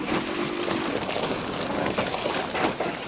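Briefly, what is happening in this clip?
Electric mini pickup truck driving slowly over snowy gravel and grass: tyre noise full of small crackles, with no engine sound.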